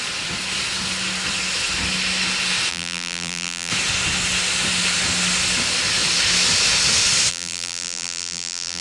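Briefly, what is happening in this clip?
Steam hissing from LNER N2 0-6-2 tank locomotive No. 1744 as it moves slowly up, its cylinder drain cocks open. It is a steady hiss that grows louder as the engine draws near.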